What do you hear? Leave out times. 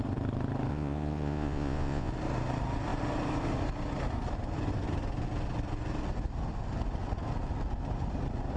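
Kawasaki KLR650's single-cylinder four-stroke engine running under way on a dirt road. It pulls steadily, with the pitch rising and falling as the throttle changes.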